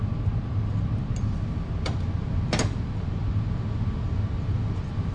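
Bent metal tubing pieces clinking a few times against a steel welding table as they are handled and checked for square, the loudest clink about two and a half seconds in. A steady low hum runs underneath.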